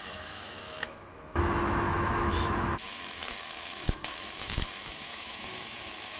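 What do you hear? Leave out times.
Pulsed MIG welding arc running on aluminium with AlMg5 filler wire under argon: a steady buzzing crackle.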